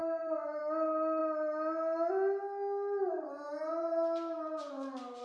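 A large dog giving one long howl, held on a fairly steady pitch, stepping up a little past two seconds in, then dropping and sliding slowly lower until it fades out just before the end.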